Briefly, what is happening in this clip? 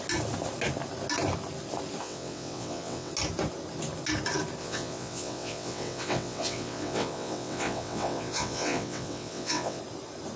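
Irregular sharp clicks and ticks of a metal spoon knocking against a metal cooking pot as chunks of potato are stirred in boiling water, over a faint steady hiss.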